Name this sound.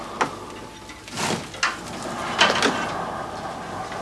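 chime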